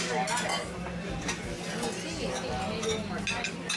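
Restaurant dining-room sound: faint voices of other diners over a steady low hum, with a few sharp clinks of cutlery on a plate near the end.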